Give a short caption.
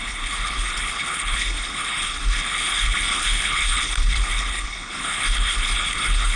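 Mountain bike ridden down a dirt woodland trail, heard from a helmet camera.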